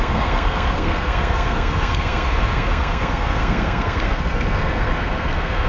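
Steady rush of wind and road rumble on the microphone of a camera carried by a cyclist riding at race speed, with no break or change.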